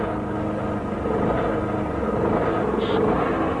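A steady hum with several held tones over a low rumble, slightly louder in the middle.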